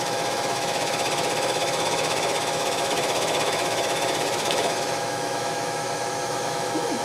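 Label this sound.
milling machine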